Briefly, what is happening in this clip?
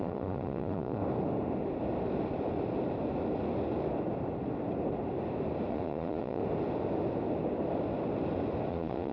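Steady rush of wind and road noise while riding a motorcycle on a rough desert road, with the engine running underneath.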